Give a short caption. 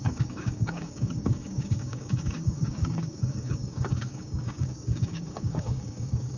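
Steady high-pitched insect chirring over a low background rumble, with scattered light clicks and knocks.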